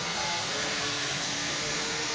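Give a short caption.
Several minimoto pocket-bike two-stroke engines revving at once, loud and high-pitched. Their pitches rise and fall across one another as the throttles are blipped.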